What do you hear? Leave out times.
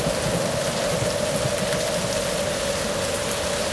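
Steady rain falling, with a low rumble underneath and a steady droning tone that sinks slowly in pitch.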